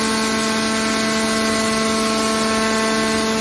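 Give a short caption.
Hydraulic power unit of a scrap metal baler, an electric motor driving the pump, running under load with a steady hum of several even tones while the hydraulic cylinder swings the press box's lid shut.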